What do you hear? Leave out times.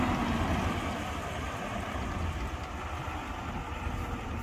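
Heavy diesel earthmoving machinery running steadily.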